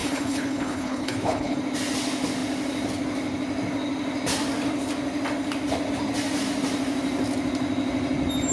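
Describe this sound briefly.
Pneumatic cup filling and sealing machine running: a steady hum.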